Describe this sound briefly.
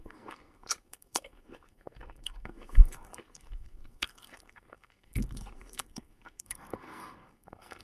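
A cat licking cloth: faint, irregular rasping strokes of its rough tongue on the fabric, with a few louder scrapes here and there.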